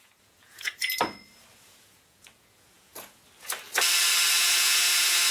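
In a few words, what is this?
cordless drill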